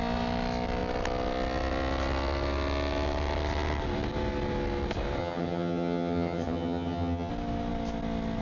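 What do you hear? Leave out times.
Yamaha YZF-R3's 321 cc parallel-twin engine through a full Akrapovic exhaust, heard from the rider's seat while riding.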